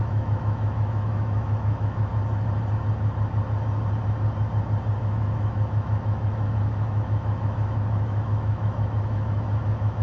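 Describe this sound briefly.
Heavy truck's diesel engine idling with a steady low hum that pulses slightly.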